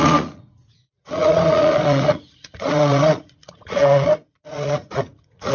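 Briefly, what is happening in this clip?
Orpat electric hand blender running in repeated on-off bursts, its motor humming under load as it purees cooked mustard greens in a steel pot.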